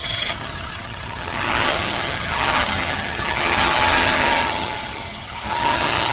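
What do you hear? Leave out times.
Volvo S60 D5's five-cylinder turbodiesel engine running just after starting, heard with the bonnet open.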